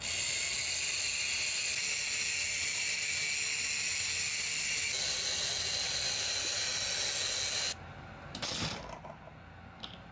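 K'nex battery motor whirring through its plastic gear-reduction train, a loud steady grinding whine as it pulls the bungee launch back. It stops abruptly about seven and a half seconds in, with a short rustling burst about a second later.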